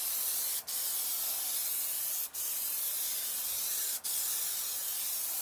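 Aerosol can of Plasti Dip spraying a steady loud hiss in long even passes, cut off briefly four times as the nozzle is let go between strokes. This is the second coat going onto the grille.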